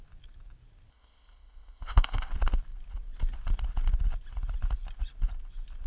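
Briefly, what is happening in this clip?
Fishing reel clicking.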